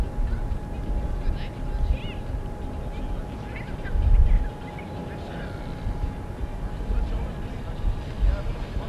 Langel Rheinufer, Köln, Deutschland - Zum ersten mal im Jahr im Sand am Rhein / First Time this year in the sand of the River Rhine
Einige Jugendliche versammeln sich das erste Mal im Jahr im Sand am Ufer des Rheins. Ein Hund bellt im Hintergrund. Motorengeräusche in der Ferne. Fahrräder und Stimmen hinter mir.
Some teens gather for the first time in the sand on the banks of the Rhine. A dog barks in the background. Engine noise in the distance. Bicycles and voices behind me.